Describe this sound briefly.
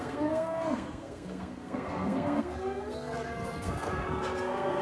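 Penned livestock calling: a run of long, drawn-out calls that overlap one another.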